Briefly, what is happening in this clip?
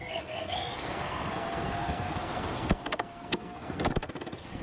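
Tamiya TA-05 IFS RC car's 540 electric motor and drivetrain, heard from a camera mounted on the car. The motor's whine rises in pitch again and again as the car accelerates, over a loud rushing noise of the tyres rolling on the court surface.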